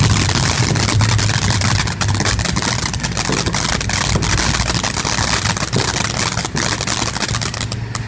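Ground fountain firework spraying sparks: a loud, dense hissing crackle with scattered pops, which stops abruptly near the end.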